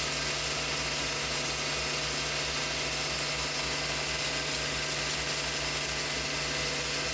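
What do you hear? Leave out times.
Grout pump running steadily under power, a loud even machine drone with a fast regular low throb from its pumping strokes.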